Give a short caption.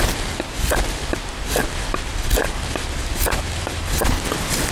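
Scandi-ground bushcraft knife carving a wooden spoon blank.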